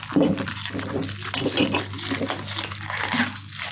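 Clear plastic wrap crinkling and crackling as it is peeled and pulled off a stainless-steel motorcycle exhaust silencer, thinning out near the end.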